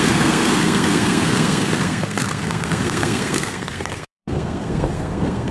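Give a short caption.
Pickup truck engine running as it drags a fallen wooden utility pole by a chain along the pavement, with a long scraping of the pole on the road.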